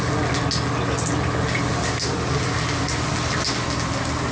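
Bathtub faucet running a thin, steady stream of water into the tub, with scattered small ticks and drips over the flow.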